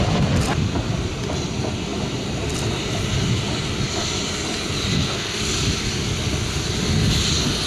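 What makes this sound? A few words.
steam train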